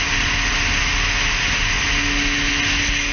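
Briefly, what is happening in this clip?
Dirt bike engine running at steady road speed, heard from on the bike, with wind rushing across the microphone. The engine note holds steady, stepping slightly up or down in pitch a few times.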